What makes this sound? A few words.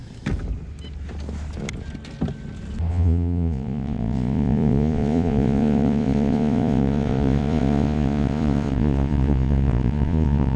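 outboard motor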